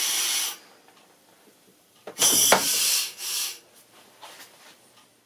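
Rock-drill-type drill piercing ram from a Climax drill sharpener being run on compressed air. A loud hiss of air cuts off with a sharp clack just under half a second in. A second short burst of air with a sharp knock comes about halfway through, followed by a few faint clicks.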